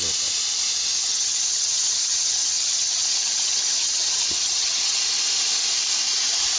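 Air hissing steadily out of a car tyre's valve stem as it is held open, letting pressure out of the tyre.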